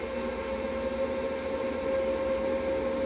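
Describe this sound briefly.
EG4 6000XP hybrid solar inverter running: a steady hum on one constant tone over an even hiss. The owner puts the noise down to the sun coming out and the solar input rising, not to the AC input.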